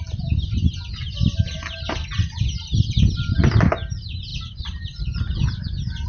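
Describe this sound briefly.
Many birds chirping in quick, short, falling calls, with scattered knocks and thumps of plastic bowls and hands on a wooden slat table.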